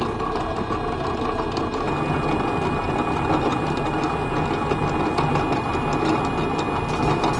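Teddy Varimixer AR5 stand mixer running steadily, its motor and gearing whirring as the beater works flour into dough in the steel bowl. The running note shifts a little near the end.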